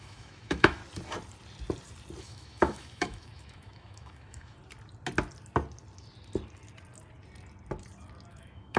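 Wooden spatula stirring a thick cream sauce in a non-stick frying pan, knocking and scraping against the pan at irregular moments, about one or two knocks a second.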